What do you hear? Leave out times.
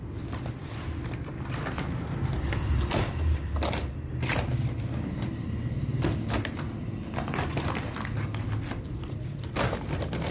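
Stiff plastic vacuum packs of miswak sticks being handled in a cardboard box: irregular sharp clicks and taps with plastic crinkling as the packs knock together and are pressed into place.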